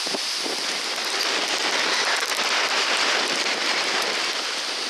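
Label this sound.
rain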